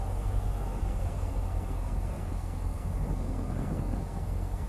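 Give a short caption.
BMW R1250 GS Adventure's boxer-twin engine running steadily as the motorcycle rides along a gravel road, heard from the rider's camera.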